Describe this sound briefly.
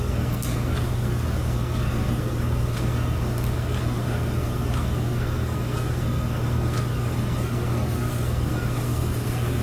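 A steady low mechanical hum with a few faint, scattered ticks.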